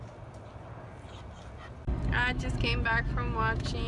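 A faint, quiet background gives way about two seconds in to a car's steady low cabin rumble, over which come several short, high-pitched vocal sounds.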